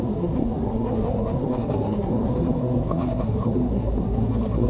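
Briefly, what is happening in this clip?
Steady road and engine noise inside a moving car's cabin.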